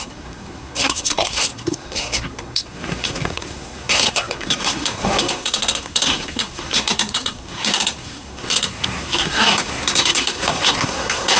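Utensils clattering and scraping against dishes during food preparation, in quick irregular runs that grow busier about three and a half seconds in.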